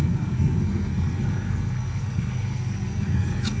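A steady low hum and rumble with no distinct events.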